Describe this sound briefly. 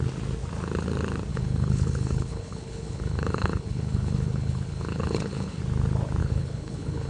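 Domestic cat purring steadily at close range.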